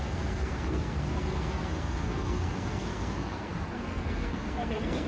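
Steady low rumble of a car engine running close by, over road traffic noise, with faint voices near the end.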